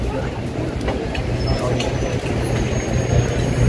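A steady low engine hum from passing motor traffic, with crowd voices in the background.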